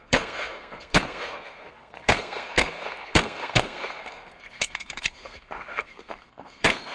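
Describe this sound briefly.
Semi-automatic pistol firing about twenty shots in fast pairs and short strings.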